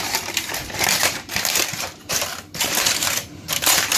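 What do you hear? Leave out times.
Cooking juices pouring off a foil-wrapped pan of baby back ribs into a sink.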